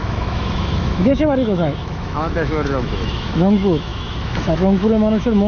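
Men talking, in short phrases with pauses, over a steady low rumble of road traffic.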